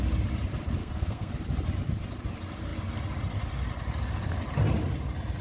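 Kubota DC70 combine harvester's diesel engine running steadily with a deep rumble. A brief thump about five seconds in.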